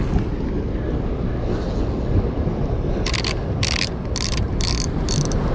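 Spinning reel being cranked in short rasping bursts, about two a second, starting about three seconds in, as the line is wound back from a snag among rocks. Steady wind and surf underneath.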